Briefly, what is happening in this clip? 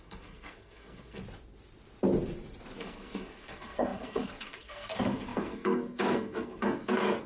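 A dog barks in short bursts.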